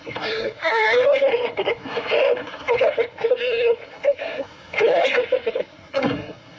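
A young girl sobbing and whimpering in short broken cries, with a quavering wail about a second in.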